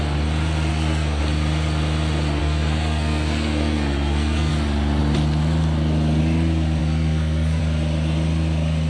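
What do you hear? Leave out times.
John Deere 755 compact tractor's three-cylinder diesel engine running steadily at a constant engine speed, towing a land plane.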